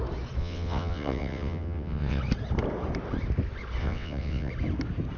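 Wind buffeting the microphone over the steady low rumble of a sportfishing boat at sea, with scattered short knocks and clicks.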